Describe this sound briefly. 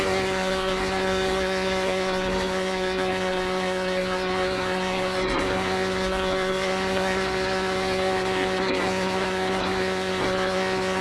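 Brushless outrunner motor (RCTimer 5010, 630KV, on a 4S LiPo) spinning the propeller of an FPV delta wing in flight, a steady whine heard from the onboard camera over wind hiss.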